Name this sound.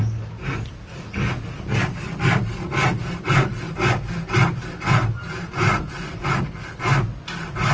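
handsaw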